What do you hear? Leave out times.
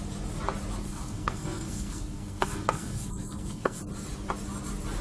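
Chalk writing on a chalkboard: a string of short, irregular taps and scratches as words are written. A steady low hum runs underneath.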